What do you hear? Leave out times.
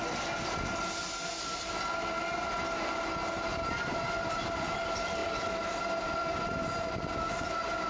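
Panama Canal electric towing locomotive (a "mule") running along its track on the lock wall, a steady whine from its drive over a rumble and rattle of wheels on rail.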